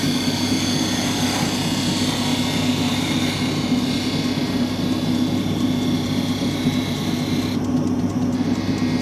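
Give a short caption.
Wood lathe running with a steady hum while a hand-held turning tool cuts a spinning purpleheart blank, a continuous hissing scrape of shavings coming off.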